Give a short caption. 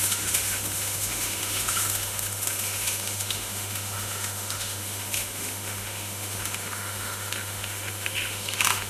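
A thin stream of boiling water pouring steadily onto dry white beans in a stainless steel bowl, splashing and trickling as the bowl fills, over a low steady hum.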